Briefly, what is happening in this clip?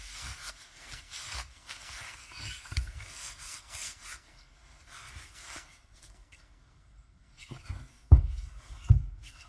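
Cloth rag rubbing over an IMZ Ural M67 motorcycle crankshaft, wiping off oily valve-grinding compound after a lapping pass of the flywheel taper. Further on come several heavy, dull knocks as the steel crankshaft and flywheel are shifted and set down on the workbench.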